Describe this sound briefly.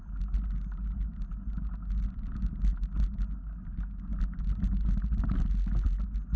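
Mountain bike riding over rocky singletrack, heard through a helmet-mounted action camera: a steady low rumble of wind on the microphone with many sharp clicks and rattles from the bike jolting over rocks.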